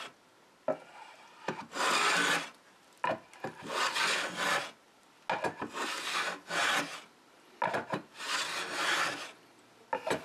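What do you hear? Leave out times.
Metal rabbet plane cutting a rabbet along the edge of a mahogany board to take off waste wood.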